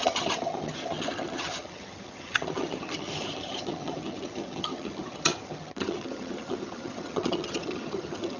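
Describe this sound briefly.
Table knife scraping butter across a slice of crusty bread in irregular strokes.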